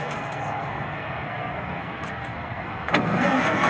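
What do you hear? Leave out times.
1919 Templar roadster's engine running at a steady idle while it warms up from cold.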